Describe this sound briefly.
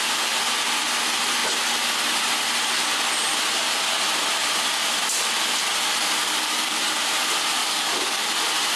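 Industrial donut-forming machine running with a steady, even hiss and a faint low hum.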